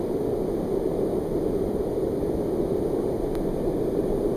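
Whitewater rapid rushing steadily: an even roar of churning river water, deepest in the low end.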